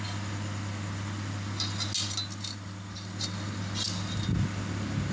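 A few light metallic clinks and taps as a steel planer blade is handled against a square, the sharpest about one and a half seconds in, over a steady low hum.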